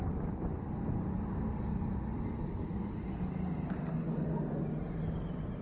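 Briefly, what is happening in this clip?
Go-kart's motor running at speed, heard from on board, its pitch rising and falling as the kart speeds up along the straights and slows into corners.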